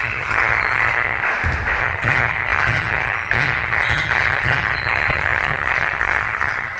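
Basketball dribbled on a hardwood gym floor, about seven bounces roughly half a second apart, as a player dribbles at the free-throw line before her shot.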